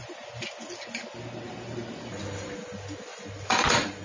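A kitchen knife cutting through a raw puff-pastry sausage roll, its blade making a few faint clicks on the countertop. Just before the end comes a short, loud clatter of clicks.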